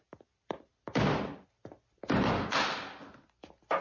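Toilet stall doors banging shut: three loud thuds that each ring out briefly, the first about a second in and two more close together past the two-second mark, among lighter clicks and taps.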